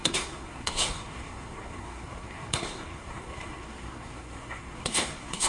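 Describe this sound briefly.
Metal ladle scraping and clinking against an aluminium cooking pan while stirring cassava leaves in coconut milk. There are about ten sharp scrapes in uneven clusters.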